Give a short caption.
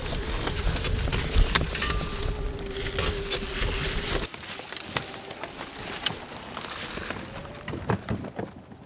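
Electric trike towing a bicycle caravan rolling over a leaf-strewn forest track: tyres rustling and crackling through dry leaves and the rig rattling.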